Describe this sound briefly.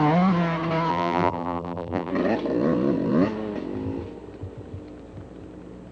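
Yamaha YZ250 two-stroke dirt bike engine revving hard, its pitch swinging up and down quickly as the throttle is worked. It comes in two loud stretches.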